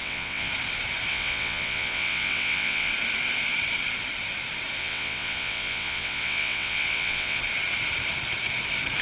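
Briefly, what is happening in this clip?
Jet boat running down a river at speed: a steady engine and water-jet noise with a whine running through it, mixed with water and wind rushing past the hull.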